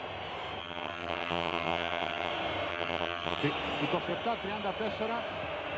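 Basketball arena crowd noise: a packed crowd of spectators shouting and cheering in one steady mass of noise that grows louder about half a second in.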